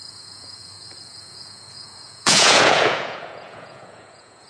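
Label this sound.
rifle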